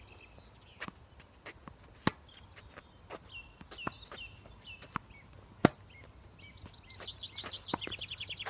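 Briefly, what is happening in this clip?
Tennis rally.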